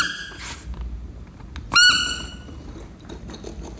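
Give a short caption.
Spiky rubber toy ball squeaked by hand.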